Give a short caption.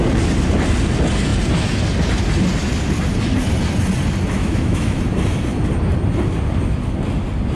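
Freight cars rolling past on steel wheels.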